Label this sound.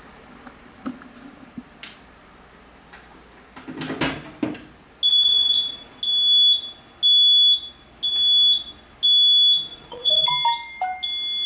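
fire alarm panel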